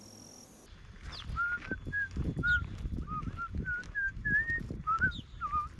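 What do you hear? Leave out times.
A person whistling a tune of short gliding and trilled notes while walking, over low thumps of footsteps.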